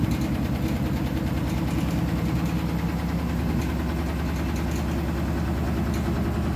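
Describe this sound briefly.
Beko WTK104121W front-loading washing machine running with its drum turning under an unbalanced load, a low steady rumble.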